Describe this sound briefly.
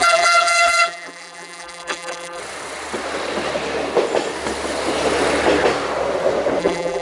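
Single-car diesel railcar approaching and passing close by, its engine and wheel noise growing steadily louder.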